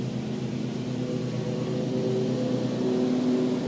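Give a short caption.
An engine running steadily with a low hum that grows gradually louder.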